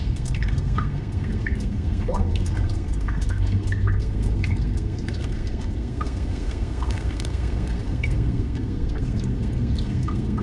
Muzej norosti, Museum des Wahnsinns, courtyard, Trate, Slovenia - rain, old iron drain
Zgornja Velka, Slovenia, 20 June 2015